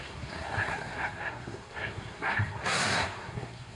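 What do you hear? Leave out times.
Horses galloping loose over turf, with irregular dull hoof thuds.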